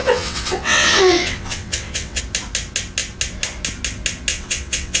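Quick, even light taps of a paint-loaded brush knocked against a second brush handle, about five a second, starting about one and a half seconds in, shaking paint droplets off for a splatter effect.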